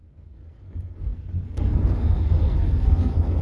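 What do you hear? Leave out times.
Car interior rumble while driving: low engine and tyre noise heard inside the cabin.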